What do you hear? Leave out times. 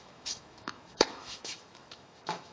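Tennis racquet striking balls on a hard court.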